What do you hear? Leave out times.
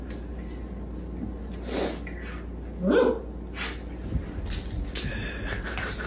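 10-week-old Dandie Dinmont puppies playing and giving about three short yaps.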